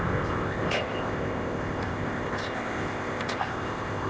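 Steady street traffic noise from passing cars, with a couple of faint clicks.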